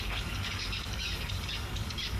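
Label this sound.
birds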